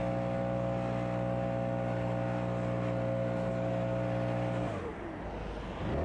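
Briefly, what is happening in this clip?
Small gasoline engine of lawn-care power equipment running at a steady high throttle.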